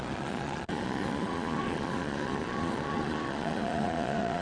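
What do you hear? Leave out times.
Steady rumble of the Wan Hai 302 container ship passing close, mixed with wind and harbour noise.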